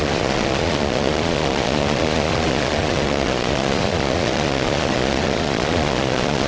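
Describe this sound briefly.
Socata TB20 light aircraft in cruising flight: a steady, loud rush of wind and engine noise heard from outside the airframe, unchanging throughout.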